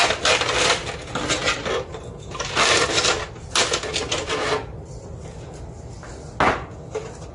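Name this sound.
plastic film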